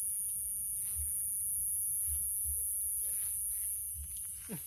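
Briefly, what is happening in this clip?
Loud, steady, high-pitched chirring of night insects in the field, with irregular low thumps underneath.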